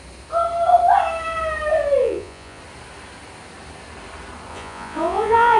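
Kitten meowing once: a long drawn-out call starting about half a second in, held steady and then falling in pitch at the end.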